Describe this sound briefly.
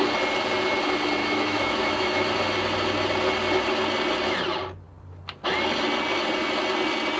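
Fellow Opus conical burr coffee grinder running, grinding beans at a fine setting: a steady, pretty quiet motor whir.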